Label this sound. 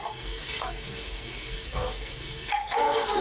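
stirring pot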